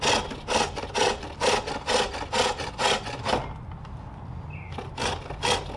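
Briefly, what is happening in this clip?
Hand-forged turning tool cutting the inside of a jacaranda bowl on a spring pole lathe.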